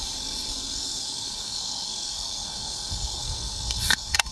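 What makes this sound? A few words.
insects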